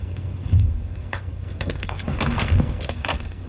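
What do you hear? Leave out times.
Camera gear and packaging being handled by hand: irregular sharp clicks, taps and small knocks.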